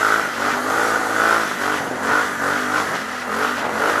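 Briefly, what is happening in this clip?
Can-Am Outlander XXC 1000 ATV's V-twin engine revving up and down under throttle while riding.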